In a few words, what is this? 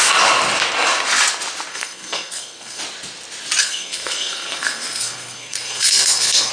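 fishing rod handling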